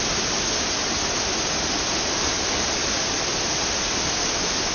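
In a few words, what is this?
waterfall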